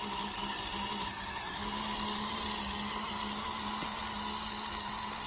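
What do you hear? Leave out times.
Vaterra Ascender scale RC crawler's electric motor and geared drivetrain whining as it crawls over the trail. The pitch rises and falls with the throttle, with a steady high whine underneath.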